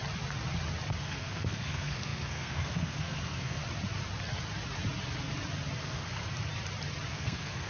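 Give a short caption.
Light rain falling steadily on foliage, with single drops ticking sharply at irregular moments.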